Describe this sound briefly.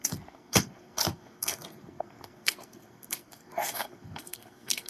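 Close-miked eating sounds: a person chewing a mouthful of rice and curry by hand.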